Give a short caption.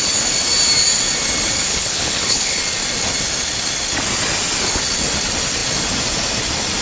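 Angle grinder with a thin cut-off disc cutting through a bar of O1 high-carbon tool steel: a steady, high-pitched grinding hiss with whining tones that shift a little in pitch.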